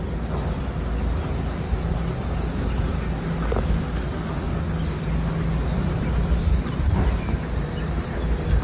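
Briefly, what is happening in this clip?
Outdoor tropical countryside ambience: a steady high-pitched insect drone, with short falling chirps now and then, over a low, fluctuating rumble.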